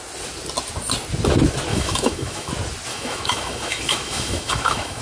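Close-up mouth sounds of a person biting and chewing a piece of raw fruit, with irregular wet clicks and smacks.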